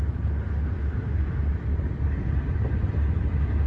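Tugboat's engines running underway with a steady low drone, with wind and rushing wake noise over it; the higher rushing noise cuts off abruptly near the end.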